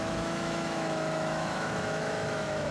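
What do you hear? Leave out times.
Custom Toyota Land Cruiser rock crawler's engine running under load as it crawls over rough ground.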